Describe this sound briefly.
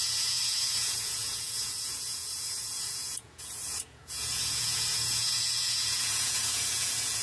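Airbrush spraying paint through a stencil onto a fishing lure.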